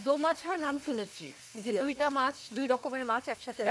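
Chopped onions frying in mustard oil in a pan, sizzling as a spatula stirs them, under women talking.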